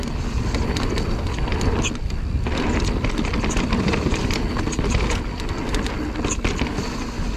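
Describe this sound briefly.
Mountain bike riding fast down a rough dirt trail: steady wind rush on the microphone, tyres rolling over dirt and a constant clatter of knocks and rattles from the bike over the bumps.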